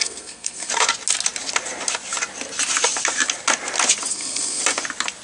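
Irregular light clicks, taps and scraping of plastic and metal as the internal unit of a Sony XDR-S3HD radio is worked by hand out of its cabinet, its cable pushed through and catching as it goes.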